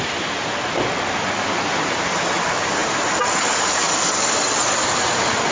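A vehicle passing on the street: tyre and road noise swells to a peak about three and a half to four and a half seconds in, then fades.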